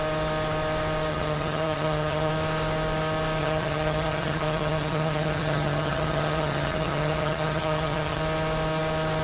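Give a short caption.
Moped engine running at a steady, unchanging speed: a loud, even buzz held at one pitch.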